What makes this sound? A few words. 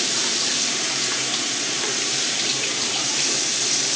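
water tap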